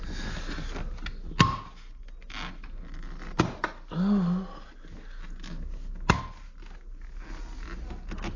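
Plastic centre-console trim around the gear lever of a Honda S2000 being pulled up by hand: three sharp clicks as its retaining clips let go, with rustling scrapes of plastic between them.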